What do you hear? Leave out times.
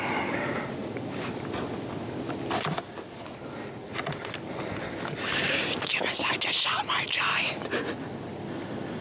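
A man whispering under his breath, with several sharp clicks and rustles from the camera and his clothing being handled.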